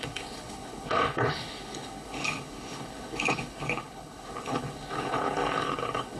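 Wire strippers stripping a thin wire, two sharp snaps about half a second in. After them come lighter clicks and a stretch of soft rustling as the wire and the relay are handled.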